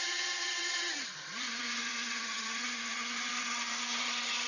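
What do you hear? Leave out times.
Traxxas 3.3 two-stroke nitro engine spinning a propeller, a high-pitched buzz that revs up and down under throttle.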